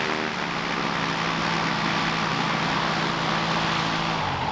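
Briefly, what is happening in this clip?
Light aircraft engine running with its propeller turning, a steady drone.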